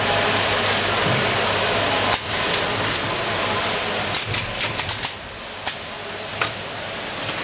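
BVM Compacta automatic packaging machine running on toilet seats: a steady rush of machine noise with a low hum that drops off suddenly about two seconds in, followed by a string of sharp mechanical clicks and knocks.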